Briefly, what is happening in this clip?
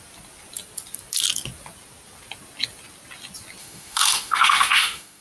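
Computer mouse and keyboard clicks: a few scattered clicks.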